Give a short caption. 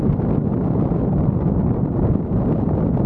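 Steady wind and road noise of a moving car, an even rumble with no engine note or other distinct sounds standing out.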